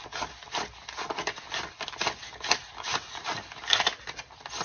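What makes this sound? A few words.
paper money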